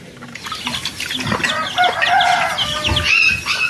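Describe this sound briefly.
Chickens clucking.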